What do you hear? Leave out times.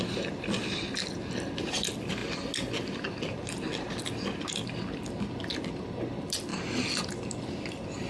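A man chewing sushi rolls close to the microphone.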